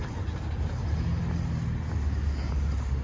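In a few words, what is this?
car engine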